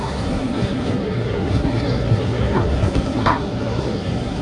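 Steady rush of water running from an open tap, with a few faint, high, short chirps and a sharp knock about three and a half seconds in.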